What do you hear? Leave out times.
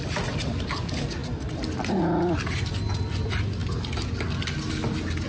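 Puppies scuffling together on cardboard.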